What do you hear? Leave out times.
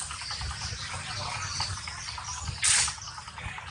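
Macaques handling and chewing green leaves: wet mouthing and small crackling leaf sounds.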